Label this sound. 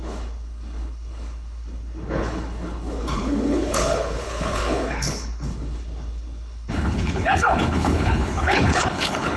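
movers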